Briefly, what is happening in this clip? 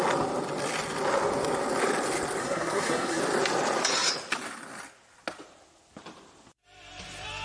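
Skateboard rolling on hard ground: a steady wheel rumble broken by sharp clacks of the board striking the ground.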